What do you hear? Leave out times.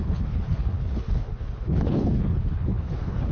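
Wind buffeting the microphone outdoors: a continuous low rumble.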